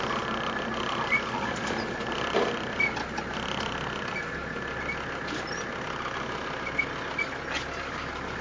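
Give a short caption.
Car engine running, heard from inside the cabin, as the car drives over a rough sandy forest track, with many short knocks and rattles from the bumps.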